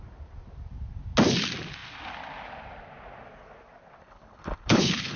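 Two shots from a 5.56 mm AR-15 precision rifle with an 18-inch barrel, about three and a half seconds apart. Each shot is followed by an echo that trails off over about a second.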